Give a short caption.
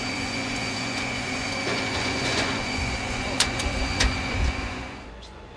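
Parked airliner's turbine running, with a steady high whine over a low hum, and a few sharp clicks.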